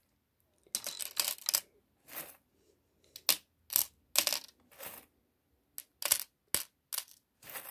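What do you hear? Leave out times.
Small metal charms clinking and jingling on a mirrored tray as a hand spreads and drops them. The clinks come in irregular clusters of sharp ticks with short pauses between.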